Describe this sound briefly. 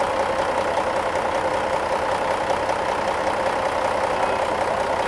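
An engine running steadily at idle, an even drone with no change in speed.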